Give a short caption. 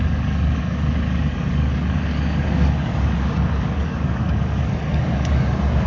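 Caterpillar mini excavator's diesel engine running steadily as it pushes a gravel shoulder spreader, with a hiss of gravel pouring from the tipped box onto the road shoulder.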